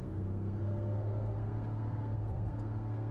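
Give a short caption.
Lexus RX450h hybrid SUV accelerating hard from a standstill under full throttle, heard from inside the cabin: its 3.5-litre V6 runs at high revs over a steady low hum.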